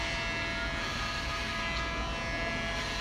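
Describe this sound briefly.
Electric hair clippers running steadily with a constant hum as they trim the sides and back of a man's short hair.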